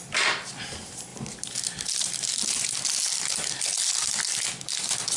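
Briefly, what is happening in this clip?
Foil wrapper of a Pokémon trading card booster pack being torn open and crinkled in the hands.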